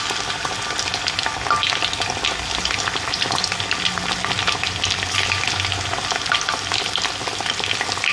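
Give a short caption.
Battered fish pieces deep-frying in hot oil, the first fry: a steady sizzle full of sharp crackles and pops.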